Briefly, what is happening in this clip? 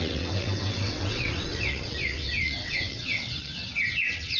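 Canaries singing: a fast, continuous run of short down-slurred chirps.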